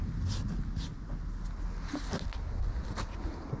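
Irregular light scuffs, rustles and clicks from movement over soil and camera handling, over a low rumble, with one sharper click a little past halfway.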